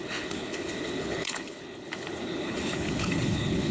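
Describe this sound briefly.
Machete chopping a dry stick into firewood.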